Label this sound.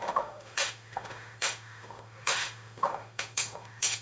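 spoon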